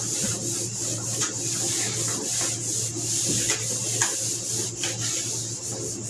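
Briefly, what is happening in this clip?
Cloth rubbing across a whiteboard in many short, faint wiping strokes, erasing marker writing.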